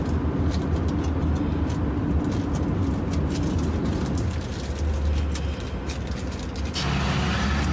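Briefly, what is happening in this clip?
Steady low rumble of a car's engine and road noise heard inside the cabin of a car being driven.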